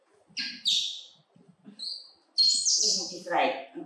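Newborn baby monkey giving several sharp, high-pitched squeals while being handled in a towel, loudest about a second in and again near the three-second mark.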